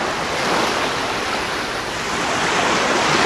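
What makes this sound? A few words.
ocean waves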